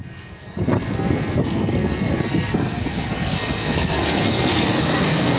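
Twin-engine jet airliner passing low overhead on final approach, its engine noise jumping up loud about half a second in and then holding steady, the hiss growing brighter towards the end.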